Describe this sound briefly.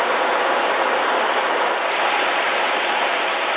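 Steady rush of flowing river water, an even hiss without breaks.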